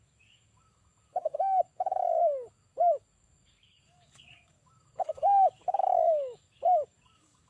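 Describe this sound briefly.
Male spotted dove (tekukur) cooing.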